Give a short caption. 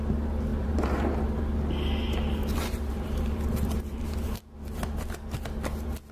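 Tarot cards being shuffled by hand.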